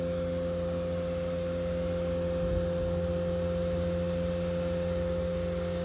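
Greenworks electric pressure washer running steadily, its high-pressure jet spraying water onto a truck, heard close up from the wand. The sound cuts off suddenly near the end.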